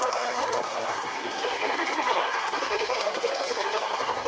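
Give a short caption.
LGB garden-scale model train running on its track, with a steady rolling clatter of wheels on rail.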